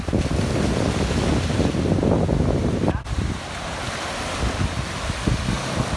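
Small waves breaking and washing up a sandy beach, with wind rumbling on the microphone. The sound drops out for a moment about three seconds in.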